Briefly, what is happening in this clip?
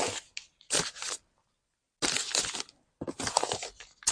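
Paper sewing-pattern envelope rustling as it is handled and turned over, in about six short bursts.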